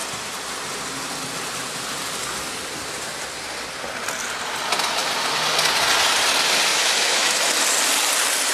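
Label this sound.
model train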